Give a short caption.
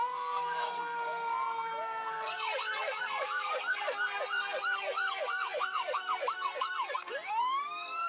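Several fire-engine sirens sounding at once as the trucks pass.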